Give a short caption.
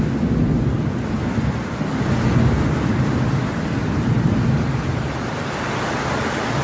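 Heavy tropical downpour, a steady even rush of rain on leaves and corrugated metal roofs.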